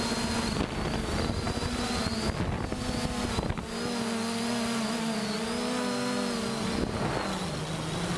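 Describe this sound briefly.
Quadcopter drone's electric motors and propellers humming steadily, as heard from its onboard camera, the pitch wavering slightly as it holds and turns.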